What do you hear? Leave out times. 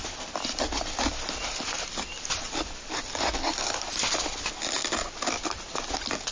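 A knife cutting around the stem of a red bell pepper: crisp crunching and tearing of the pepper's firm flesh.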